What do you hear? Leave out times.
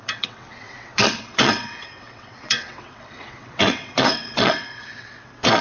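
Hammer blows on a steel bearing driver, seating a wheel bearing into a trailing-arm hub. There are about a dozen strikes in quick groups of two or three, each with a short metallic ring.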